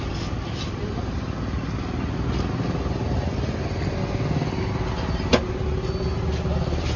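An engine idling steadily, with one sharp click about five and a half seconds in.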